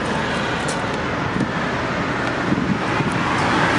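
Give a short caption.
Road traffic going past, a steady hiss of tyres and engines that swells and fades in slow waves as vehicles pass.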